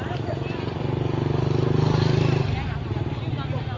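An engine running close by, with crowd chatter on top. The engine grows louder in the middle and drops back sharply about two and a half seconds in.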